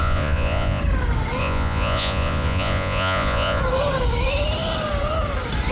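Electric motor and drivetrain of a Tamiya TT02 radio-control car whining, the pitch rising and falling again and again as the throttle is eased on and off through a figure of eight. A low steady rumble lies underneath.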